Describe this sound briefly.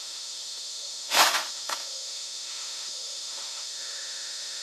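Steady high-pitched chorus of insects.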